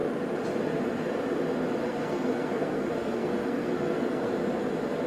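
Gas forge burner running with a steady, unbroken rushing noise.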